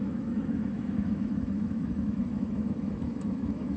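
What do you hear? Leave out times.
Metal-melting furnace burner roaring steadily.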